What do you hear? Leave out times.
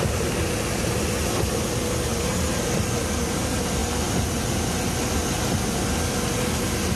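Tractor engine and PTO-driven grain auger running steadily while shelled corn is unloaded from a semi-trailer into the auger hopper, with a steady whine over the mechanical drone.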